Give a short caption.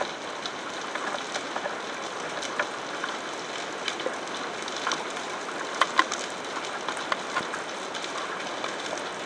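Underwater ambience over a rocky reef: a steady, dense crackle with scattered sharp clicks and pops throughout.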